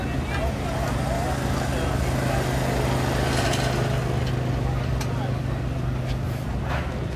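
An engine running steadily at idle, a low even hum, with voices and a few sharp clicks over it.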